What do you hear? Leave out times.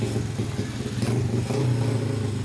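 Modified underbone motorcycle with an open 'bomba' exhaust running with a steady low drone, revved up a few times so its pitch rises.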